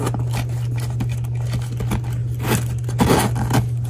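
Soft rustling and a few light knocks as hands pack a small pouch and handle the items going into it, over a steady low hum. The most distinct handling sounds come about two and a half seconds in.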